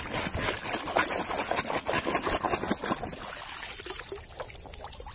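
Shallow muddy water splashing and sloshing as a toy truck is swished through it by hand, a quick run of splashes that eases off about halfway through.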